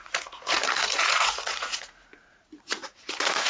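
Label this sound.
paper wrapping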